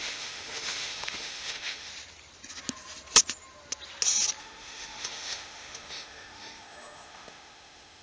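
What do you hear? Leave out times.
Brush and weeds rustling as someone pushes through them.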